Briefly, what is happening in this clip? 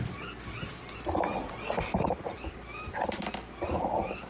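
Budgerigar chirping and chattering in short, repeated high notes.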